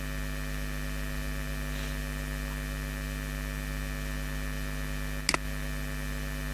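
Steady low electrical hum, with one sharp click about five seconds in: a computer mouse button clicked to pick a point.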